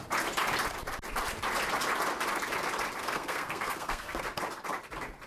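Audience applauding: many hands clapping together in a dense, steady clatter that dies down near the end.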